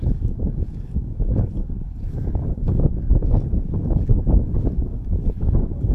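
Wind blowing across a phone's microphone, a low rumble that gusts up and down.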